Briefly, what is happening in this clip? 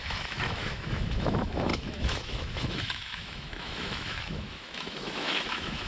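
Wind rushing over the action camera's microphone while skiing, with the skis scraping and hissing over packed snow in surges as they turn.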